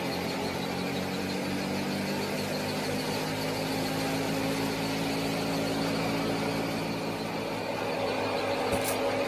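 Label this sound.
small motor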